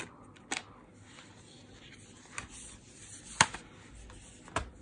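Handling of a Blu-ray box set: a disc pried off its tray and cardboard booklets shifted on a wooden table, giving soft rustling and a few sharp clicks, the sharpest about three and a half seconds in.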